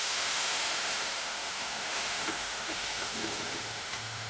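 Chopped fenugreek leaves sizzling in hot oil in a stainless steel kadhai as they are stirred with a steel ladle. The sizzle slowly dies down, as the water from the freshly washed leaves cooks off.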